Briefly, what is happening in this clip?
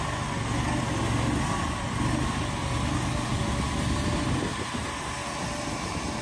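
Small engine of a trailer-mounted Tajfun log loader running steadily, powering the crane as its grapple picks up and lifts a log.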